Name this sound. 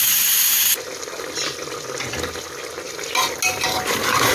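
pressure cooker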